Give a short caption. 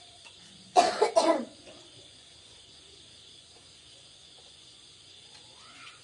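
A person coughing in three loud bouts.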